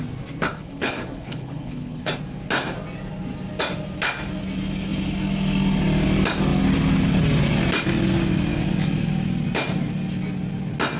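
Suzuki Raider 150 Fi single-cylinder engine running at idle through a gutted stainless exhaust, swelling briefly in a light rev about six and a half seconds in. About ten sharp knocks like hammer strikes come at uneven intervals over it.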